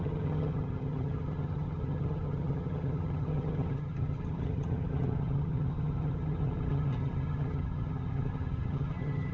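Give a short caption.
The LS1 V8 in a BMW E36 runs loud at low revs, heard from inside the cabin.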